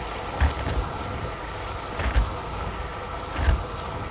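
Small knife cutting handfuls of spinach and fenugreek leaves, four short crisp cuts over a steady background hum.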